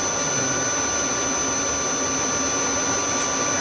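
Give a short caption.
Hafco HM 54GV milling machine running.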